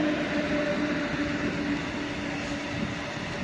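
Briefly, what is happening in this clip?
ET22 electric freight locomotive passing at speed.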